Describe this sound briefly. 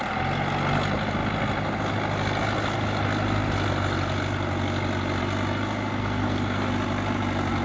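Cat D3K2 crawler dozer's diesel engine running under load as it pushes dirt.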